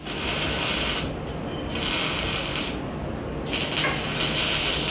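Robotic welder arc welding in three crackling, hissing runs of about a second each, with short pauses between, over a steady low shop hum.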